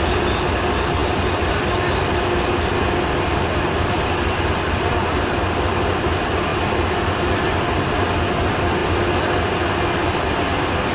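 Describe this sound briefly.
Santiago Metro NS-93 rubber-tyred train pulling out of a station, heard from inside the car.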